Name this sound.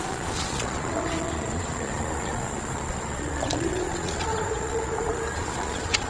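water splashing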